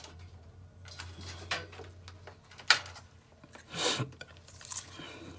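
Small handling noises of a spool of solder wire being picked up and unreeled on a workbench: a few light clicks and rustles, the sharpest click about two and a half seconds in and a short rustle about a second later, over a faint steady low hum.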